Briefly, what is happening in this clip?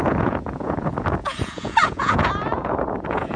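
Wind buffeting the phone's microphone in uneven gusts.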